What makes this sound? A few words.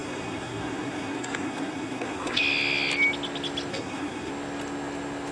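bird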